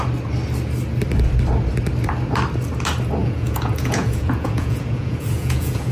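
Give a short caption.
Spoonfuls of thick mango custard being dropped into clear plastic cups: soft wet squishes and a few light clicks of the spoon against the cups and pan, over a steady low hum.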